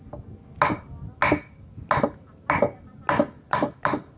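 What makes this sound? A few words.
knife chopping wood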